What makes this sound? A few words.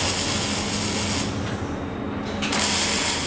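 MIG welder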